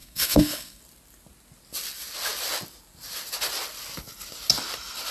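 Close-up handling noise on a phone's microphone: one sharp tap about half a second in, then several soft hissy stretches with a couple of small clicks.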